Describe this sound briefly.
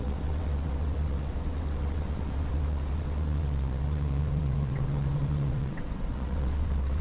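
Scania S450 truck's 13-litre straight-six diesel running steadily at a cruising speed of about 82 km/h: a constant low drone with road noise, heard from the driver's seat.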